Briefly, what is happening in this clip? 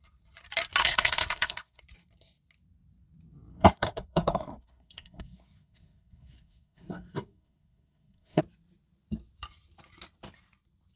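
Small diecast metal parts clicking and clinking as they are handled and set down.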